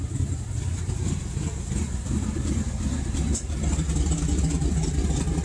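Ford 5.4L Triton V8 idling rough with an uneven, shaking exhaust note that almost sounds like a misfire. The rough idle comes from a vacuum leak at cracked vacuum elbows and hose.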